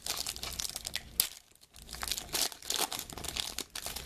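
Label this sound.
foil wrapper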